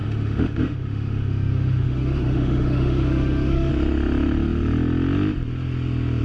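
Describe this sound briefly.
Yamaha Raptor 700R quad's single-cylinder four-stroke engine running under way through its newly repaired exhaust, rising and falling in pitch again and again as the throttle is opened and closed. A few sharp clicks cut across it.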